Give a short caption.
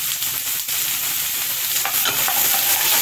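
Sliced vegetables sizzling in a hot pan as they are stir-fried with a wooden spatula, with a few short scrapes and knocks of the spatula against the pan.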